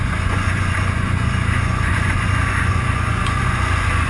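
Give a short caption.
ATV engine running while the quad is ridden. Its pitch shifts up and down with the throttle.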